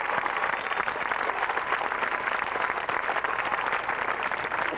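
Crowd applauding: dense, steady clapping that eases off slightly toward the end.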